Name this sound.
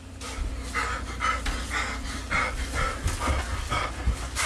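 human breathing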